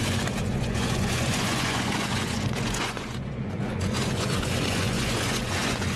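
Plastic bags of frozen vegetables crinkling and rustling as they are handled and pulled from a freezer bin, over a steady low hum.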